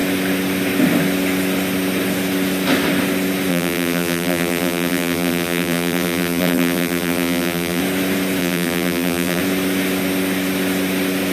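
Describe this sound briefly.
Steady low mechanical hum with an even drone, with a few brief faint clicks and taps scattered through it.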